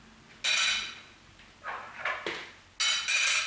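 Metal silverware clinking against a china plate as pieces are picked up and set down: a clink about half a second in, a few softer touches, then a quick cluster of brighter ringing clinks near the end.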